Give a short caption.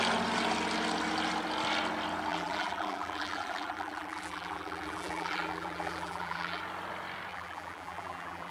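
Single-engine Cessna light aircraft on landing approach, its piston engine and propeller droning as it flies low overhead.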